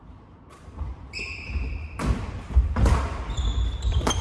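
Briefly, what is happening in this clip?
Badminton doubles rally.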